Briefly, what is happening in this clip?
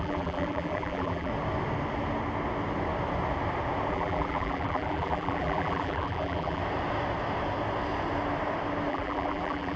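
Boeing 747-400 freighter's four jet engines running as the airliner rolls slowly after landing, a loud, steady noise.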